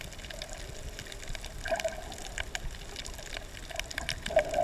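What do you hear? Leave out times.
Underwater ambience on a shallow reef: a steady wash of water, swelling and easing, with scattered sharp clicks and crackles throughout.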